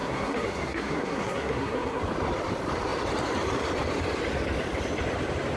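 Steady low rumble of city street traffic, swelling slightly midway, with two short sharp clicks about half a second and a second in.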